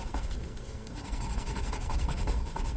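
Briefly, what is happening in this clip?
Blue watercolor pencil scratching faintly across paper as a letter is coloured in.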